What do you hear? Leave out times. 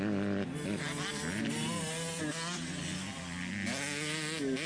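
Several off-road racing engines, ATVs and a dirt bike, revving hard on a dirt track. Their pitch climbs and falls again and again as the riders work the throttle and shift, with more than one engine heard at once.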